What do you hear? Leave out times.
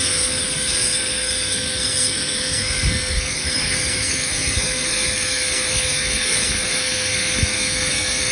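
High-speed dental air-turbine handpiece running with a chamfer diamond bur, grinding a typodont tooth, heard as a steady high-pitched hiss.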